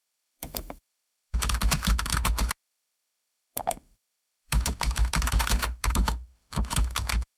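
Computer keyboard typing in several short runs of rapid keystrokes, a few single clicks between them, with dead silence in the pauses.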